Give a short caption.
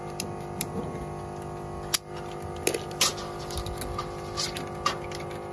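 Irregular light clicks and knocks from work at a roof eave.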